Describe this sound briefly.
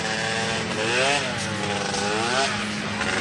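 Small youth ATV engine revving up and down over and over, each rev rising and falling in pitch, with a steady lower hum underneath.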